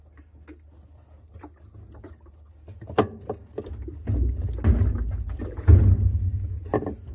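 Hand working the splined centre hub inside an Easy 15 kg washing machine's tub. A few sharp plastic knocks, the loudest about three and six and a half seconds in, with a low rumble and rattling between them.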